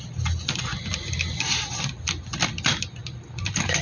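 Scattered clicks and knocks of a phone being handled and repositioned in its mount, close to the phone's microphone, with the sharpest knock a little before three seconds in.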